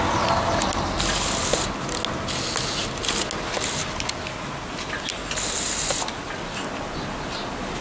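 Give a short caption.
Small clicks, ticks and short scrapes of a coaxial cable's threaded F-connector being handled and screwed onto a satellite dish LNB.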